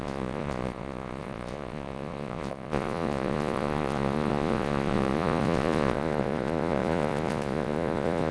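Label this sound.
vehicle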